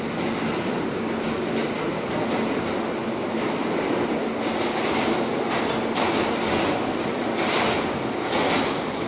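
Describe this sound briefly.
R143 subway car pulling out of a station and picking up speed into the tunnel, its running noise growing steadily louder.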